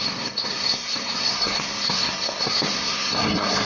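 Sanyo FXR-22LP car radio on FM with a weak, fading long-distance station: steady static hiss with the broadcast nearly lost, and a faint high ticking about five times a second. The signal swells briefly near the end.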